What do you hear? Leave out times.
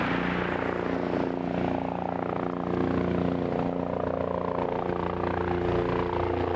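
Police helicopter flying low overhead: the steady sound of its four-bladed rotor and engine.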